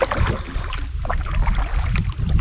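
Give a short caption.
Kayak paddling: a double-bladed paddle dipping into the river water again and again with irregular splashes, drips and knocks, over a steady low rumble of wind on the microphone.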